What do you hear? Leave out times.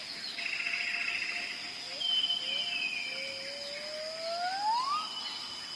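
Forest ambience: short bird chirps over a steady high insect whine.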